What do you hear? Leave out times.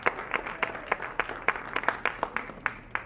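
Theatre audience applauding.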